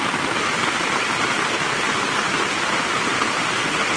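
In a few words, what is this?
rain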